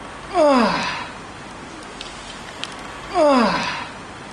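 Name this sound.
human voice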